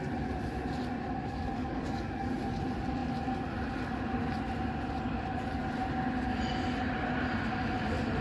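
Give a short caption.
Warsaw Metro train approaching along the platform.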